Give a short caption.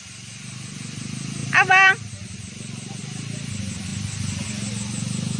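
Small ATV engine running steadily as the quad circles a dirt track at a distance.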